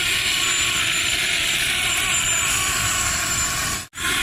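A toy RC excavator's small electric motors and plastic gearbox whirring steadily as it works. The noise breaks off for an instant about four seconds in, then carries on.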